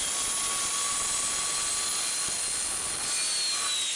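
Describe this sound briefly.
Skil circular saw cutting through a wooden shelf board, a loud steady sawing noise.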